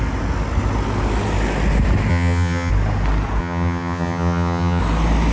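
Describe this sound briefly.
Cars driving past on a street, their tyre and engine noise swelling and fading as each goes by.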